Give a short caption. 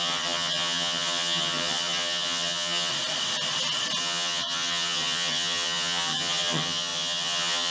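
Sawmill band saw cutting through a large log: a steady, loud hiss of the blade running through the wood.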